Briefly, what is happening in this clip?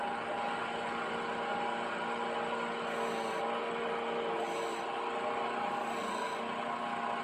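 Electric wood lathe running with a hand-held turning chisel cutting into a spinning teak blank: a steady scraping hiss of shaving over the motor's hum.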